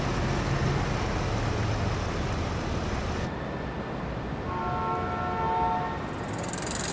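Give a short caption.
Car engine and road noise from an SUV driving slowly beside a bicycle, steady and slowly fading.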